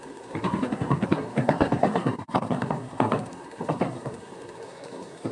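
A hammer tapping a cement floor tile down into its mortar bed to settle it level. A fast run of taps comes first, then a few slower single knocks.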